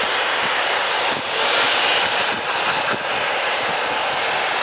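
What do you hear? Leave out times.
Boeing 737-800's CFM56-7B turbofan engines running at taxi power as the airliner rolls along the taxiway.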